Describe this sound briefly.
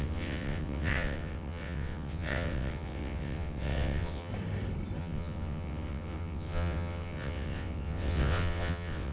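Wind rushing and buffeting over the microphone of a camera on a moving road bike.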